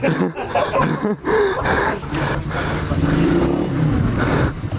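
Pit bike engine blipped a few times in quick succession, its pitch rising and falling, then running more steadily.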